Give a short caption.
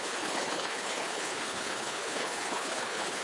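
Fast mountain stream rushing over boulders in small cascades.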